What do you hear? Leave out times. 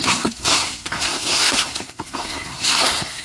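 Plastic buckets scooping and dumping muddy water while a shallow ditch is bailed out by hand: irregular sloshes and splashes, with a few sharp knocks of bucket against mud or rim.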